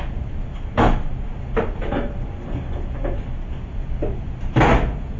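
Microwave oven door clicking open, a few light knocks as a plate is set inside, then the door shut with a loud clunk about four and a half seconds in.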